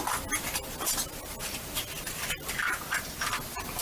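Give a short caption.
Hinged plastic Easter eggs being handled, opened and snapped shut, giving a run of irregular light plastic clicks and scratchy rustles.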